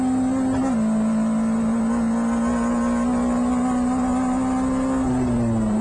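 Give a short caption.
Onboard engine of a PRB Clubman Seven-style race car running hard at high revs.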